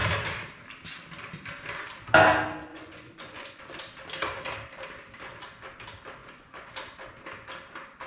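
Scattered light clicks and knocks from work being done, with a sharper knock about two seconds in and louder sounds again near the end.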